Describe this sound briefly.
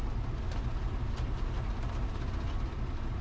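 Cabin noise of a Class A motorhome on the move: a steady, loud low engine and road rumble, with occasional light rattles.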